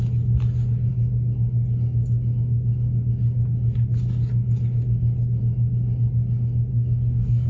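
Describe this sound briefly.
Pencil scratching on paper in short, uneven strokes while tracing around stencil templates, over a steady low hum.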